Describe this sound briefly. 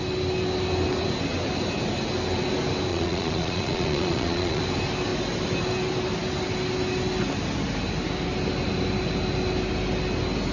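WPC fluted wall panel extrusion line running: twin-screw extruder and caterpillar haul-off give a steady machine hum with a constant high whine. A lower tone drops out and comes back now and then.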